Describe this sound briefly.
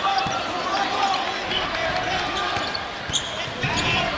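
Live basketball game sound on the arena floor: a basketball bouncing on the hardwood court as it is dribbled and passed, under a steady murmur of voices from the players and crowd in a large hall.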